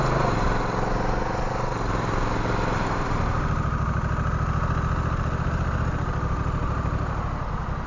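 Honda Rebel 1100's parallel-twin engine running as the bike slows to walking pace. Wind and road noise fade out about three and a half seconds in, leaving the engine's low, evenly pulsing rumble.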